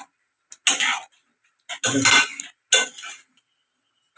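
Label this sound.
spatula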